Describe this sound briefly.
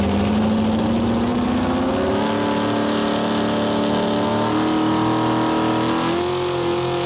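Modified 4WD pulling truck's engine at full power under sled load.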